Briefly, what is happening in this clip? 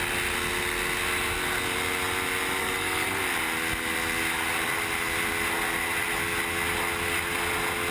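A Suzuki motorcycle's engine running at road speed, heard from the bike itself under heavy wind rush.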